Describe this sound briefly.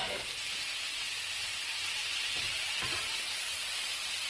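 Potato slices, onion, sausage and cherry tomatoes sizzling in oil in a nonstick frying pan while being stirred with a spatula.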